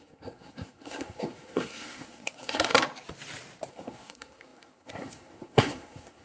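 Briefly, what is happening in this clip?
Cardboard shipping box being opened by hand: tape tearing, flaps scraping and crinkling, with sharp knocks.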